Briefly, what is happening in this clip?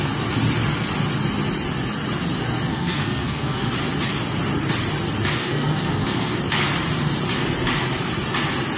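Automatic turntable pallet stretch wrapper (Yupack T1650F) running a wrapping cycle: a steady mechanical running noise with a thin high whine on top and occasional faint light clicks.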